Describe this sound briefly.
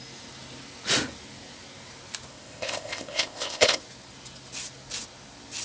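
Small clicks, taps and a short scrape from a desktop RAM module being handled after its contacts were rubbed clean with an eraser.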